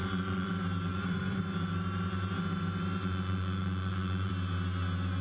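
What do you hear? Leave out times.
DJI Phantom quadcopter's electric motors and propellers buzzing steadily, heard from the GoPro mounted on the drone itself, with a high whine that wavers as the motors change speed.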